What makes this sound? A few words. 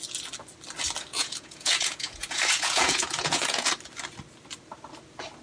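card pack wrapper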